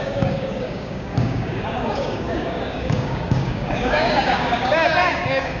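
Futsal ball being kicked and struck on an indoor court, a few sharp knocks scattered over a steady din of play, echoing in a large hall.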